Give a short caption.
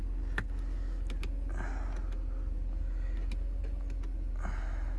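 A Mercedes-Benz W124 300E's straight-six engine idling steadily, with a few sharp clicks over it.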